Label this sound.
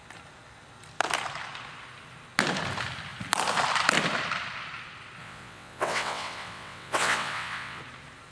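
baseball mitt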